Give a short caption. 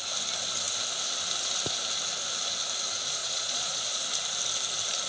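Chopped onion, tomato and ginger-garlic paste frying in hot oil in a pot over a high gas flame: a steady sizzle.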